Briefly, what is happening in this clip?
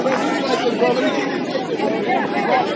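Several people talking over one another, their voices indistinct, with no single voice standing out.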